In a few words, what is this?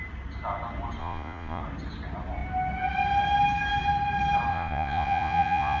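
train whistle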